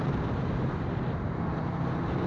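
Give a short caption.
Onboard sound of a Honda CBF1000's inline-four engine pulling hard, rising in pitch several times as it accelerates, mostly buried under loud, distorted wind rush on the camera microphone.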